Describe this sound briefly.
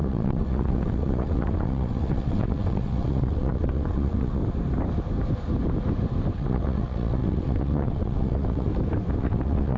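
Wind rushing over the microphone on a fast downhill road descent: a loud, steady, unbroken rush.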